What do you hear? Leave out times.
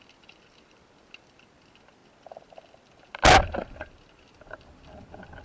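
Speargun firing underwater.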